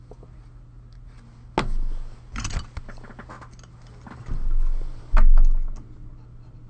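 Clacks and knocks of a trading card in a hard plastic holder being handled and set upright on a desk stand. There are a few sharp clacks, and the loudest is a thump about five and a half seconds in.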